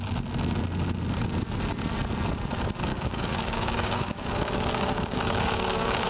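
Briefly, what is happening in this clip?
RC Logger NovaX 350 quadcopter's motors and propellers whirring right beside the onboard camera's microphone, over a steady rush of air. The pitch of the motor whine drifts up and down.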